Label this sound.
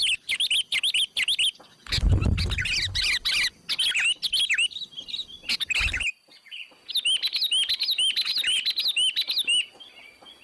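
bulbul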